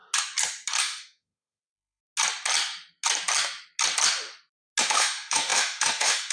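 Rossi lever-action .22 LR rifle being cycled by hand: sharp metallic clacks of the lever, bolt and hammer. A few clacks near the start, a pause, then pairs of clacks, and a quick string of about three a second near the end.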